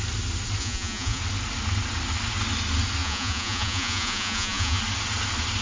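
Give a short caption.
Tofu and water spinach frying in hot oil in a pan.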